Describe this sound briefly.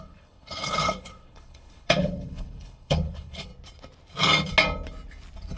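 Several rough scrapes and knocks, about five separate bursts, as the cover of a sewer inspection chamber is shifted and propped against the chamber's rim.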